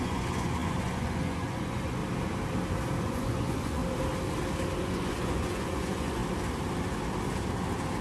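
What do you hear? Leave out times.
Kubota DC-105X rice combine harvester running steadily while cutting rice, its diesel engine and threshing machinery making a constant loud drone with a steady hum.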